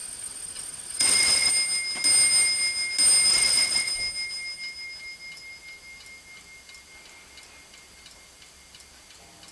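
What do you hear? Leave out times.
19th-century French eight-day mantel clock ticking steadily.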